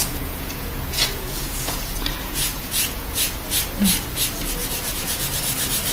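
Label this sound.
marker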